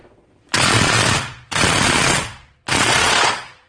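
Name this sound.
impact wrench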